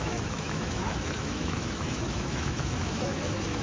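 Steady rain falling on a wet paved street.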